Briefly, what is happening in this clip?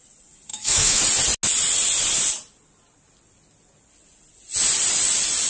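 A wire skimmer clinks and scrapes against a steel pot as boiled cauliflower florets and potato are lifted from the water.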